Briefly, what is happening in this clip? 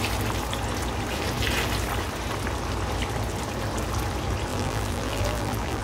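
Curry gravy simmering in a pan around meatballs, a faint steady bubbling and spitting, with a couple of soft taps from metal tongs as the meatballs are turned.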